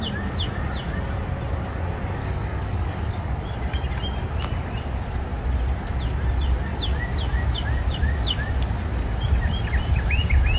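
Small birds singing in series of quick, falling chirps, with a faster run of chirps near the end, over a steady low rumble that grows slightly louder.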